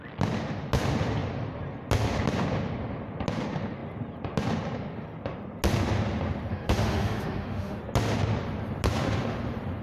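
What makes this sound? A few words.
fireworks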